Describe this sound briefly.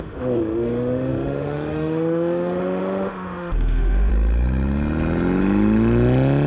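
2016 Mini John Cooper Works (F56) with a Stage II remap and JCW Pro exhaust, its turbocharged four-cylinder accelerating through the gears. The engine note climbs repeatedly and drops back at each upshift, with a spell of steady cruising in between.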